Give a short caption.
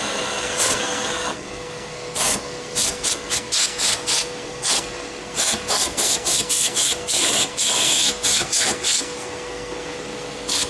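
A shop vacuum runs steadily with a constant whine while a compressed-air blow gun fires many short hissing blasts in clusters, blowing road salt off the cab floor and wiring harness into the vacuum.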